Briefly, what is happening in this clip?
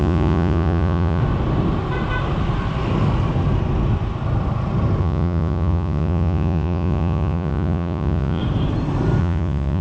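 Dense motorbike traffic heard from a riding scooter: a steady low rumble of engines and road noise.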